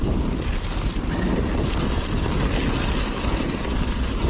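Mountain bike rolling over a wet, gravelly track: tyre noise and a steady low rumble, with wind buffeting the camera microphone.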